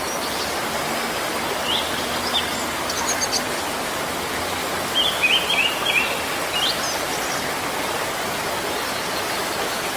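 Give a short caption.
Steady rain falling on tropical foliage, a continuous even hiss.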